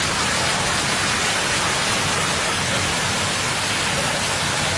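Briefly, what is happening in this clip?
Cars and motorbikes driving through a flooded street: a steady rush of tyre spray and moving water over a low rumble of engines.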